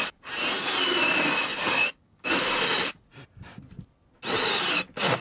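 Ryobi cordless drill boring down through a timber beam under the ceiling plasterboard. It runs in several separate bursts, the longest about a second and a half, with a steady whine over the drilling noise.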